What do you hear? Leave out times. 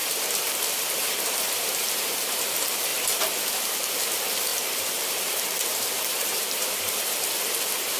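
Steady rain falling on clay roof tiles and dripping from the eaves: an even hiss with scattered sharp drop hits throughout.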